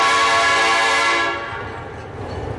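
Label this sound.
train whistle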